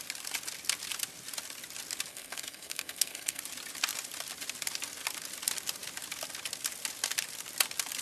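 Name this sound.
crackling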